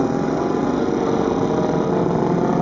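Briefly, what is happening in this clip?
Radio-controlled aerobatic model airplane's engine and propeller in flight.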